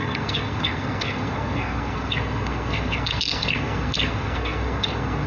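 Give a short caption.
White budgie cracking and husking millet seeds from a millet spray: scattered short, sharp clicks in irregular clusters, with soft chirps at times. A steady low hum lies underneath.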